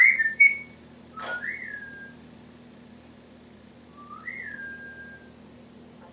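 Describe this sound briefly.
Timneh African grey parrot whistling: a string of short separate whistled notes that rise and fall in pitch.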